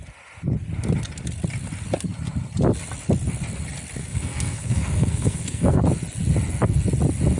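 Mountain bike riding a rough trail: a steady rumble with frequent knocks and rattles from the bike over bumps.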